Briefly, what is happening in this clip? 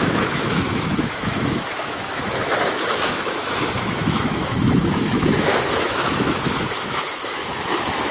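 Wind gusting across the microphone in uneven low rumbles, over a steady rush of wind and water.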